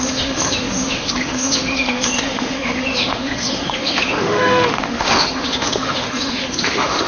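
Birds chirping in many short, high calls over lake water lapping and trickling among stones, with a faint steady low hum underneath.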